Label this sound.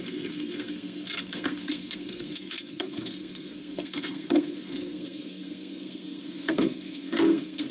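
circular saw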